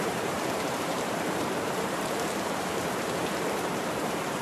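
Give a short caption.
Heavy rain falling steadily, a dense, even hiss of drops that does not let up.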